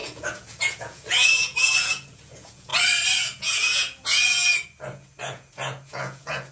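Pigs squealing loudly: five long, shrill squeals in two bunches, then shorter, quieter grunts near the end.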